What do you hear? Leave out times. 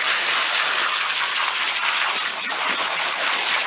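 Strong jet of water from a garden hose spraying into a shallow rock-lined pond, hissing and splashing steadily.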